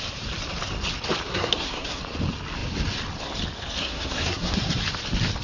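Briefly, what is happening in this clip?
Wind rushing over an action camera's microphone as a steel-framed mountain bike descends a muddy singletrack, with tyre noise and frequent short clicks and knocks from the bike over bumps.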